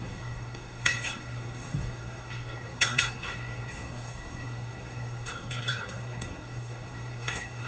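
Rose gold metal tiered tray being assembled: its plates and rod clink against each other in a handful of light, short-ringing clinks spread over several seconds.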